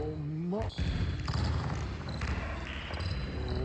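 A basketball dribbled on a wooden gym floor during a one-on-one drive to the hoop, with a voice-like sound gliding upward in pitch at the start and again near the end.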